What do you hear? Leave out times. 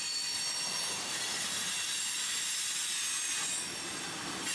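Freight train of covered hoppers and tank cars rolling past, wheels rumbling on the rail with high-pitched flange squeal that comes and goes.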